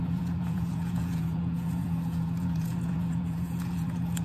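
A steady low hum, with faint crinkles and a few small clicks as a paper sheet foot mask is handled and pulled apart; one sharper click near the end.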